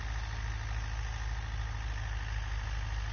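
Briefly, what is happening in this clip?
Diesel engines of compact Dongfeng and Jinma tractors running steadily while working rotary tillers, a continuous low rumble.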